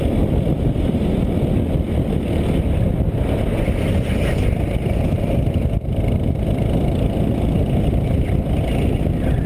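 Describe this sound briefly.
Go-kart engine running hard through a lap, heard up close from a camera mounted on the kart, its note rising and falling a little with the corners.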